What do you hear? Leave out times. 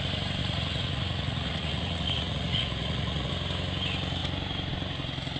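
Logging truck's diesel engine under load.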